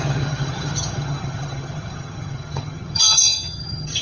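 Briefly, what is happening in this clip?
Metal tools and engine parts clinking and knocking during a motorcycle engine teardown.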